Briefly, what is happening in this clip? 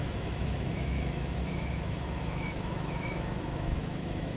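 Steady high-pitched chirring of insects.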